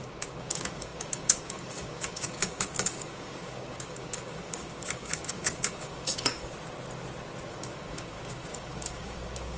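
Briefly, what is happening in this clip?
Quick, light clicks and ticks of a small screwdriver and hands working on the screws and metal brackets of a netbook's LCD panel.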